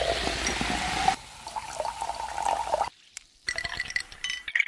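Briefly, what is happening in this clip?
Soda poured from a bottle over ice into a glass, fizzing.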